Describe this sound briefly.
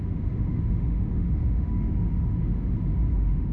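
Cabin noise inside an Airbus A320-family jet airliner in flight: a steady low rumble of engines and airflow, with an engine whine that slowly sinks in pitch.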